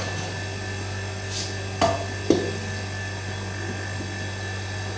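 Steady electrical hum, with two short clinks about half a second apart around two seconds in, as a steel plate tips the last of the rice into a steel cooking pot.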